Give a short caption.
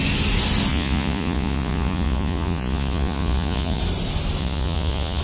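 Coach bus's diesel engine running steadily as the bus manoeuvres slowly past at close range.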